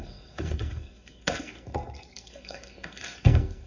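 Liquids from plastic bottles poured and splashing into a cup, with three sharp thumps: at the start, about one and a half seconds in, and near the end.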